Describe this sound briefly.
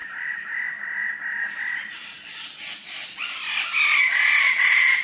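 Wallace's standardwing bird-of-paradise calling in two long runs of rapid repeated notes.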